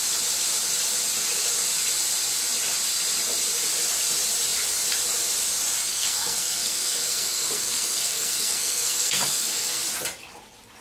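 Bathroom sink tap running steadily into the basin, a hissing rush of water, then shut off about ten and a half seconds in. A single sharp knock sounds about a second before it stops.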